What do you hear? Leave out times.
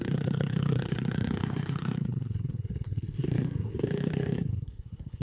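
Small kids' quad bike engine running under steady throttle as it ploughs through a muddy water-filled bog hole on oversized 25-inch tyres.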